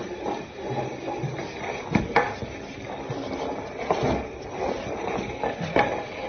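A potted plant dragged across a wooden floor by a small dog: continuous scraping and rustling with scattered knocks and clinks.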